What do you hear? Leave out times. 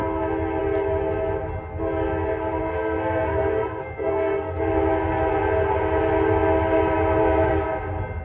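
Approaching locomotives' air horn sounding a series of long blasts with short breaks, growing steadily louder as they near the crossing.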